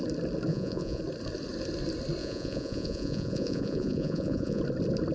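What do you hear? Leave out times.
Muffled underwater noise picked up by a camera in a waterproof housing during a dive.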